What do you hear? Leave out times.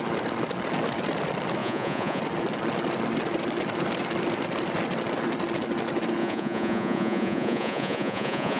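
Gyrocopter in flight: steady, loud engine drone mixed with wind rushing over the microphone.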